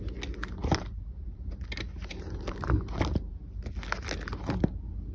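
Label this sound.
plastic sleeve pages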